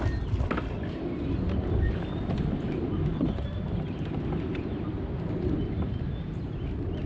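A bird calling over a steady low rumble, with one sharp knock about three seconds in.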